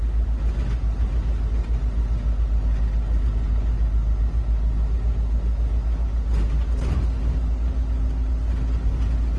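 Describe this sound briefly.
Autosan Sancity M12LF city bus under way, heard from inside near the driver: a steady low engine and drivetrain rumble with road noise from the wet road.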